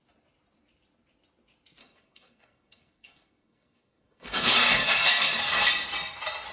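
A few faint clinks of dishes in an open dishwasher rack as a dog licks the plates, then, about four and a half seconds in, a sudden loud crash and clatter of crockery in the dishwasher rack lasting a couple of seconds.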